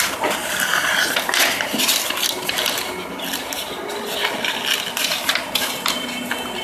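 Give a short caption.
Loose paper sheets of a handmade booklet rustling and crinkling as pages are turned, a few brief, faint rustles at irregular moments.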